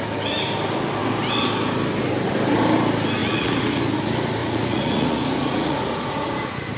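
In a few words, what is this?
vehicle engine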